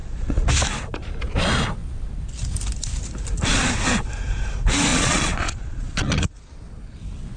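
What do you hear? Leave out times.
Gloved hands scraping and brushing moss and dirt off the surface of a boulder in irregular, rough strokes.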